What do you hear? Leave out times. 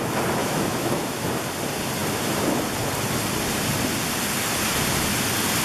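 Heavy rain pouring steadily.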